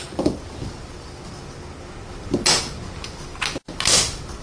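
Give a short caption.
Magnetic hardwood toy blocks clacking sharply together as they are set in place, about seven clicks at an uneven pace.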